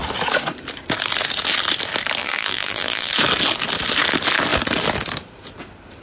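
Wrapper of a Topps Turbo Attax trading card pack being crinkled and torn open: dense crackling with a few sharp louder crackles, stopping about five seconds in.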